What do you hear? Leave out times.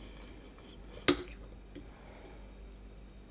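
Soft chewing of mashed potato and chicken in cream sauce.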